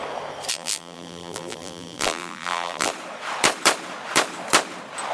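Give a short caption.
.45 ACP semi-automatic pistol firing seven shots: a single shot.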